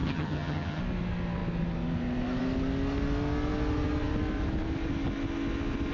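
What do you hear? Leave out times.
Triumph inline-triple motorcycle engine heard from the rider's seat, its pitch climbing under throttle and dropping back about half a dozen times as it is ridden through a run of bends, with steady wind rush over it.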